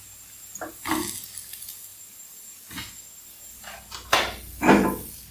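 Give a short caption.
Slotted plastic spatula pressing and scraping a flour tortilla in a nonstick frying pan: a series of soft, irregular scrapes and taps.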